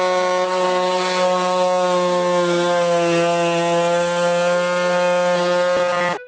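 Small handheld power cutter running at a steady pitch as it cuts through a plastic car door trim panel. It stops about six seconds in, a few light clicks follow, and it starts again at the very end.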